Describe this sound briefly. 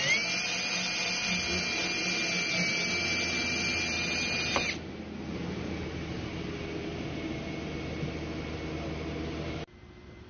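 Cordless drill whining as it bores out a rusted steel license plate screw.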